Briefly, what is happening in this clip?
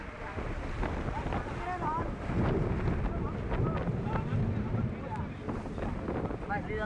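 Heavy storm wind and rain as a steady rushing noise, with gusts buffeting the microphone.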